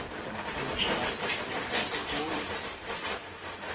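Charcoal lumps poured from a paper bag into a metal chimney starter, clattering and rattling against the steel and each other in a dense, irregular stream of knocks.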